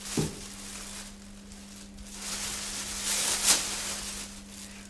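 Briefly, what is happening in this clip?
Plastic toiletry bottles being set down one at a time on the rim of a bath: a few light knocks, with rustling swishes of handling in between, over a steady low hum.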